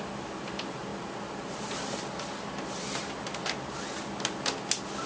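Paracord being pulled through loops and dragged over a wooden desktop: soft swishing rustles, then a few light clicks and taps in the second half, the sharpest about four and a half seconds in.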